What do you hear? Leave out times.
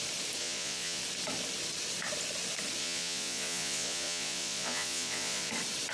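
Scrambled eggs and ham frying in a stainless steel skillet with a steady sizzle. A plastic spatula scrapes and taps against the pan now and then as they are stirred.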